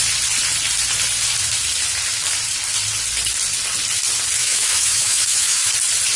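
Chopped onion sizzling and crackling in hot mustard oil in a kadai, with more onion going into the pan about halfway through.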